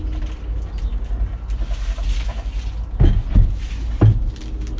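Wooden tabletop being lifted off its metal pole leg and set down on its edge, with three dull knocks between about three and four and a half seconds in, over a steady low rumble.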